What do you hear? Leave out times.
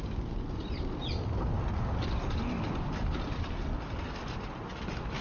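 Bicycle riding noise on a dirt and gravel riverside path.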